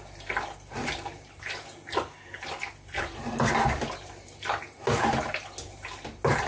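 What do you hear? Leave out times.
Raw chicken pieces squelching as they are stirred and turned through a wet spice marinade in a metal bowl, with a few sharp clinks of a metal spoon against the bowl.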